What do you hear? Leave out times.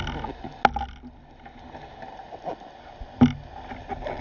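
Underwater sound picked up by a camera mounted on a speargun as a freediver kicks with long fins: a steady low rush of moving water, broken by sharp knocks and clicks.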